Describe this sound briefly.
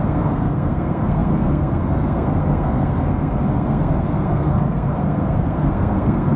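Steady airliner cabin noise in cruise flight: an even rushing drone of airflow and engines with a low hum underneath, unchanging throughout.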